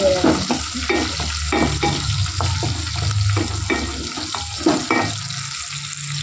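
Sliced onions sizzling in hot oil in a metal kadhai, stirred with a wooden spoon that scrapes against the pan, the stirring thinning out about five seconds in while the sizzle goes on.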